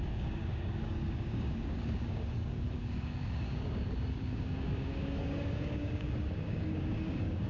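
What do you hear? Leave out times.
KTM 1090 Adventure's V-twin engine running along a gravel road under heavy wind rush on the microphone.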